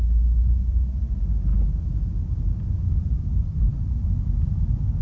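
Steady low rumble of a car driving along a road.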